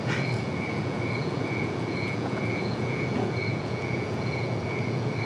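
A cricket chirping steadily, about two chirps a second at one even pitch, over a low steady rumble.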